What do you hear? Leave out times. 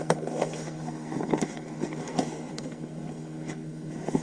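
Stiff, glue-laden notebook pages being peeled apart and turned, crackling and rustling with many small irregular ticks, over a steady low hum.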